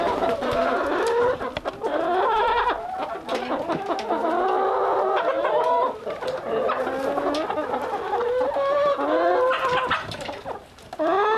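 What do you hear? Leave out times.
A flock of hens clucking and squawking, many overlapping calls at once.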